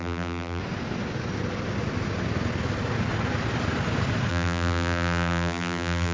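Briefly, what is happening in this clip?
Road traffic going by.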